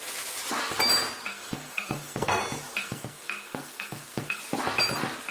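Kitchen work sounds edited into a quick rhythm. Water rushes from a faucet into a stainless steel sink in short bursts, and dishes and utensils clink and knock about four times a second.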